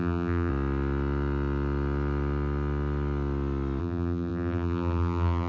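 Yamaha sport motorcycle engine held at high revs, the pitch steady apart from a slight dip about four seconds in before it climbs again. The rear wheel is spinning in the dry dirt, kicking up dust.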